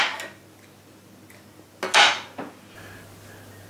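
Two short, sharp handling sounds of fly-tying work, one at the start and a louder one about two seconds later, each fading within half a second.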